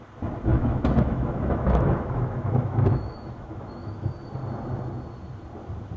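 Close thunderclap: a sudden loud crash about half a second in, with several sharp cracks over the next two and a half seconds, then a deep rumble that slowly fades over steady heavy rain.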